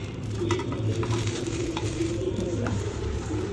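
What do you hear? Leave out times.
Bread sandwich frying in butter in a non-stick pan, a steady sizzle, with a few light clicks of steel tongs against the pan.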